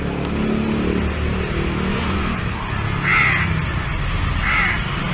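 A crow cawing twice, about a second and a half apart, over a low steady hum.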